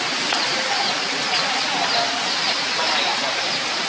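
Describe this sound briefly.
Steady rain hissing on the forest canopy.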